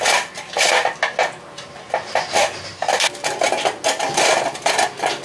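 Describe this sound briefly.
Metallic clinks, knocks and scrapes as a screwdriver pries the plastic rim off a stainless steel washing-machine drum and the drum is handled.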